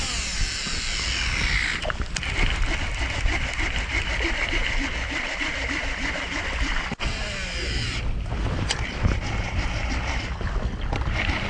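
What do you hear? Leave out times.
Casting and reeling with baitcasting tackle: a buzzbait thrown and wound back in. A steady background runs throughout.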